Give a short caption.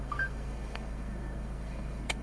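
A steady low drone.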